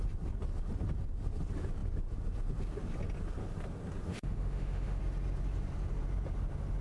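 Steady low rumble of a car driving, heard from inside the cabin. About four and a half seconds in there is a sharp click and a brief dropout, after which a low, steady hum sits under the rumble.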